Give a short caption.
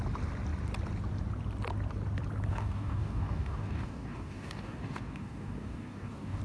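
Small ripples lapping against the side of a drifting inflatable stand-up paddleboard.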